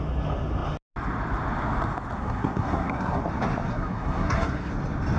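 A freight train of tank cars rolling by with a low steady hum, then, after a brief silent cut, a steady outdoor rumble of engines and road traffic. A second short silent cut comes near the end.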